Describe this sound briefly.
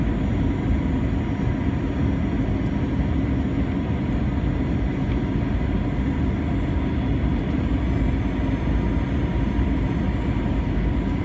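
Steady cabin roar of a jet airliner on its landing approach: engine and airflow noise with a faint steady whine above it.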